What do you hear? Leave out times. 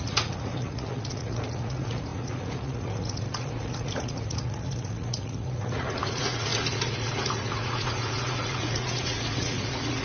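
Consul 13 kg top-load washing machine filling its drum with water: a steady rush of inflowing water with a steady low hum underneath.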